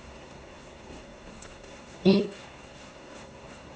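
Faber-Castell Polychromos colored pencil scratching faintly on paper in short repeated strokes as a curved line is drawn.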